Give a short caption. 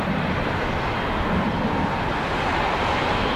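Boeing 777-300ER's twin GE90-115B turbofan engines running at low taxi thrust as the airliner rolls slowly along the taxiway: a steady jet rush with a faint high whine.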